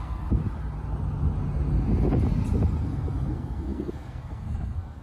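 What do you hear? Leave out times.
Road traffic heard from a vehicle on the move.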